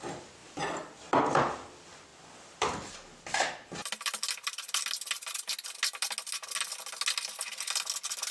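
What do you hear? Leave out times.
A spoon stirring and scraping a powder mix of ammonium chloride and mineral powder in a plastic tub.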